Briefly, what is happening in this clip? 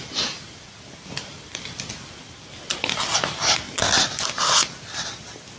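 Small hatchet chopping at a thin sapling.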